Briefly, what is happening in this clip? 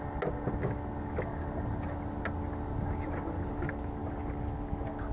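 Steady low engine hum over wind and water noise, with a few sharp knocks on the small aluminium boat.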